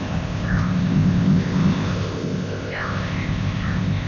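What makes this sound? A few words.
engine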